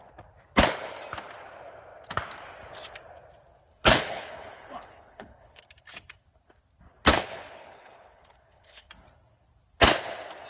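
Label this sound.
shotgun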